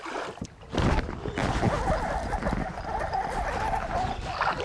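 A hooked fish splashing at the water's surface beside a kayak: one sudden loud splash about half a second in, followed by a steady rush of water noise.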